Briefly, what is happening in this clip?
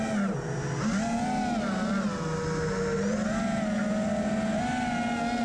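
Racing quadcopter's brushless motors and propellers whining.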